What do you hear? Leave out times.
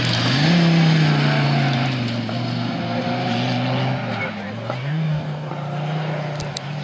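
Rally car engines revving up and down through repeated gear changes, the pitch rising and dropping again and again.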